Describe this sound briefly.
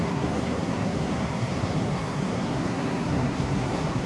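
Large waterfall pouring over rocks into a fjord, a steady, loud rushing of falling water.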